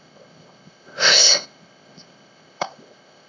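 A single short, forceful rush of breath near the microphone, about half a second long, like a sharp exhale or sniff, followed by a faint click.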